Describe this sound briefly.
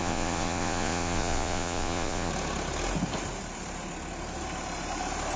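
Tractor's diesel engine running under the work of a front loader pushing a pile of corn stalks.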